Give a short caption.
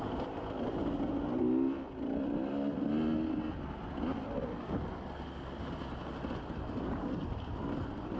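Off-road vehicle engine running on a trail, revving up and down with the throttle.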